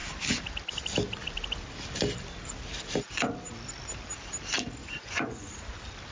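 Heavy cleaver chopping through chunks of raw potato onto a wooden chopping block, giving about seven sharp, unevenly spaced knocks of the blade striking the wood. Short high chirps sound near the start.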